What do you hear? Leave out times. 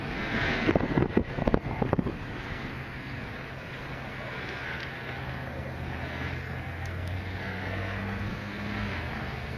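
Wind buffeting the microphone over water lapping and sloshing around a person wading in shallow bay water, with a steady low hum underneath.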